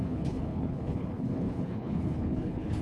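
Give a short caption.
Inside a moving bus: a steady low rumble of the engine and running gear.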